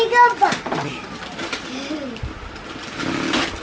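Speech in a small room: a woman says "box" at the start, followed by quieter children's voices, with a brief noisy rustle near the end.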